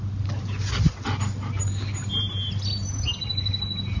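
A golden retriever whining faintly in a few short, high-pitched peeps in the second half, with a soft thump about a second in.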